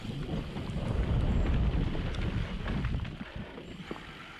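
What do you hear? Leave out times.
Mountain bike riding over a dry dirt trail: tyre noise and knocks and rattles over the bumps, with wind rushing on the microphone.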